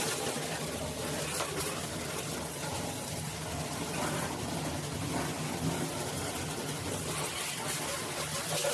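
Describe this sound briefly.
High-pressure washer spraying a jet of water against a car's underbody, a steady hissing spray, with the washer's pump motor humming steadily underneath.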